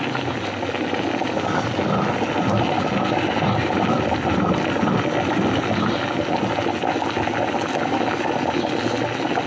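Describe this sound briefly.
Steady bubbling, crackling noise, like something boiling or sizzling.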